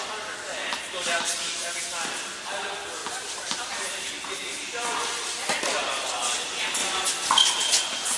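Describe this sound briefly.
Tennis balls being hit with rackets and bouncing on an indoor hard court, echoing in a large hall, with voices in the background.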